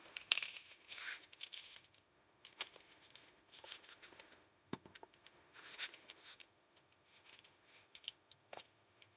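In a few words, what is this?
hose coupling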